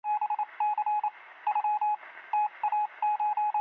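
Morse code: a single steady beep tone keyed on and off in short and longer pulses, over a thin band of hiss like a radio signal, cutting off suddenly at the end.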